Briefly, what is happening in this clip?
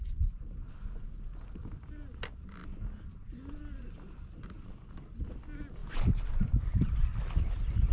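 Kayak being worked through dense marsh grass: grass brushing and swishing against the hull, scattered knocks, and wind rumbling on the microphone.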